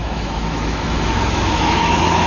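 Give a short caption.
Coach bus driving past and away.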